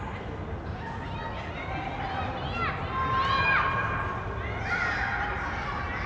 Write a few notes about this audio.
Sunday afternoon, Equinox, first autumn day. ambience at Gropishaus, lots of echoing sounds from in and outside. (SD702, Audio Technica BP4025)